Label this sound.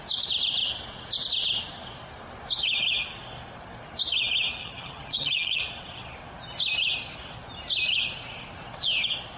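mockingbird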